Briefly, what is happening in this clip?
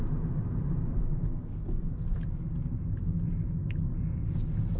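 Cabin rumble of a Kia Ceed's 1.4-litre, 99 hp engine and road noise while driving.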